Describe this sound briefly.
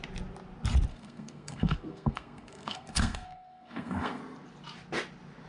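Tools and a wooden workpiece being handled on a workbench: a series of sharp knocks and clicks.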